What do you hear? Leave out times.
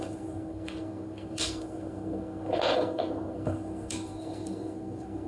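A few sharp clicks and light knocks of felt-tip markers being handled as a pink marker is put down and a dark green one picked up.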